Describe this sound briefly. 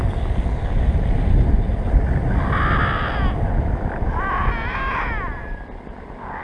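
Canada lynx calling on the road.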